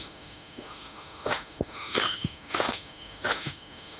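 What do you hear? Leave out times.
A steady, high-pitched insect chorus.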